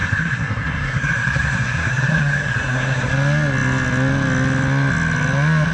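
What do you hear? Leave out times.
Snowmobile engine running and revving unevenly while the sled is driven up onto a trailer.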